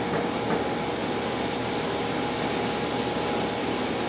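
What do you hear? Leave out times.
Steady background hiss with an even mechanical hum and a few faint clicks.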